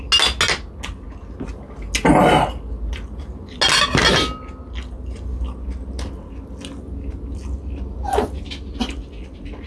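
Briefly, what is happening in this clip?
A person eating close to the microphone.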